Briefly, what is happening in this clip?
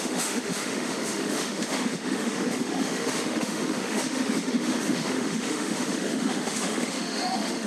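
Passenger train running along the track, heard from the side of one of its coaches: a steady rumble of steel wheels on rail with rapid clicking over the rail joints and a few brief, high wheel squeals.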